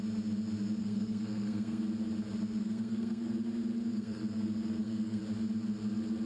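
Electric motors and propellers of a camera-carrying drone, heard from the onboard camera: a loud, steady hum that rises a little in pitch about two and a half seconds in and eases back a second or so later.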